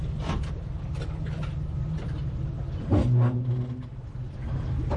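Boat's outboard motor idling with a steady low rumble, rising suddenly and running louder for under a second about three seconds in. A few short knocks sound in the first half.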